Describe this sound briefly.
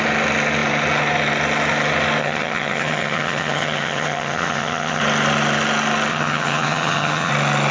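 International Harvester pulling tractor's diesel engine running hard under full load as it drags the weight-transfer sled.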